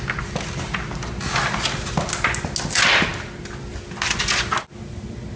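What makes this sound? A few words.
paper rustling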